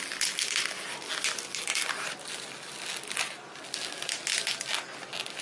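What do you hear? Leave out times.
Homemade slime being squeezed and worked by hand.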